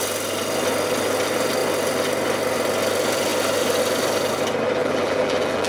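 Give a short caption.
A tool rubbing against the face of a wooden disc spinning on a wood lathe.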